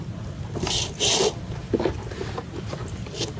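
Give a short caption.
Red thread being drawn through the white cover of a hand-stitched baseball.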